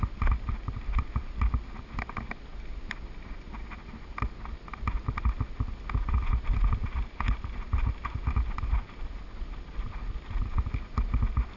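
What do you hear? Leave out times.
Mountain bike rolling over a rough gravel track, heard through its handlebar-mounted camera.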